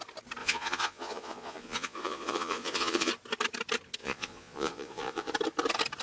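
White plastic case of a touch-free soap dispenser being handled and worked at on a silicone mat: a fast, irregular run of small clicks, taps and scraping.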